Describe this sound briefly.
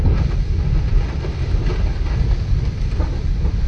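Mudslide (debris flow) of mud, water and rocks rushing past: a loud, steady low rumble.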